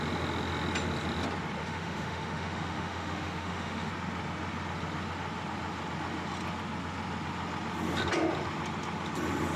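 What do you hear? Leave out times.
John Deere tractor engine running steadily, heard from inside the cab.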